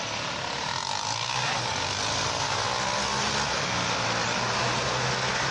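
Diesel locomotive engines running with a steady low hum, growing louder about half a second in.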